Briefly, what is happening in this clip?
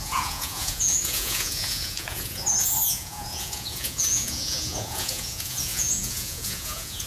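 Short, high-pitched chirps repeated irregularly, well over a dozen, from a small animal caller.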